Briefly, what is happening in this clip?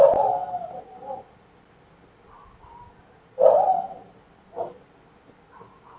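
An animal calling in the background.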